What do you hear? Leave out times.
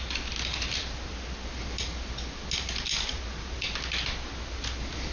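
Computer keyboard typing: irregular runs of quick keystrokes broken by short pauses, over a steady low hum.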